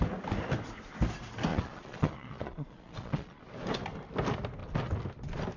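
Footsteps on gravel mixed with irregular knocks and clatters, as carried tools and gear bump about while walking.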